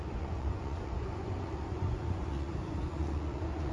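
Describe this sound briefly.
MTR Modernised Train (Metro-Cammell DC electric multiple unit) heard from inside the passenger car while running: a steady rumble of wheels on rail and running gear with a faint low hum over it.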